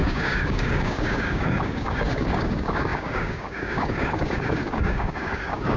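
Mountain bike riding down a rough, muddy forest trail: the frame and chain rattle with many small, irregular knocks over steady tyre and wind noise.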